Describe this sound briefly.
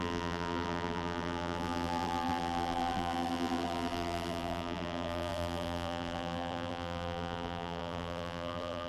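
Madrid Metro Serie 9000 electric train pulling into the platform and braking to a stop.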